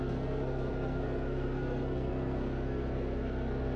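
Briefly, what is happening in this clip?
Tracker Off Road 700 ATV engine running at a steady speed while riding a dirt trail, a constant engine drone with little change in pitch.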